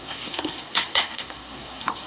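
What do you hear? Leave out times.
Kitchen knife peeling and cutting an apple on a wooden cutting board: a long run of short scraping, slicing strokes.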